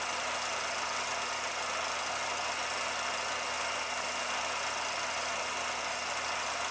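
A 16mm film projector running steadily: an even mechanical whirr with a constant low hum and no changes.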